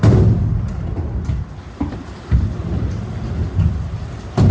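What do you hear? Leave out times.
Stunt scooter wheels rolling on a concrete skatepark bowl with a steady low rumble, broken by about five sharp clacks of the scooter hitting the concrete.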